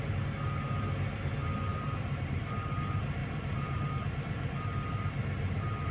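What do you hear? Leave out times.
Heavy diesel earthmoving machinery running steadily.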